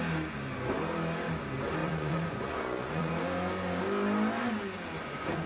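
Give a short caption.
BMW M3 2.5 Group A race car's four-cylinder engine at full race revs, heard from inside the cockpit. The pitch climbs and drops again several times as it pulls through the gears and slows for bends.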